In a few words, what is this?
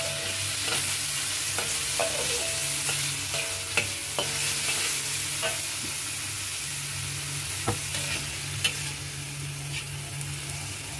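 stir-frying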